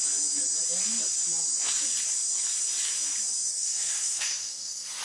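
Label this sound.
insects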